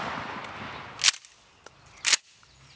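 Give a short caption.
A 12-gauge Mossberg shotgun firing slugs.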